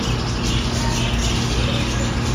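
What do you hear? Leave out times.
A steady droning background hum.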